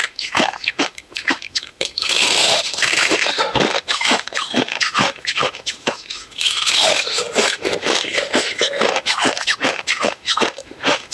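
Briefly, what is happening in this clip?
Thin sheets of clear ice cracking and crackling as they are broken apart by hand and bitten. It is a dense run of sharp snaps and crunches close to a clip-on microphone.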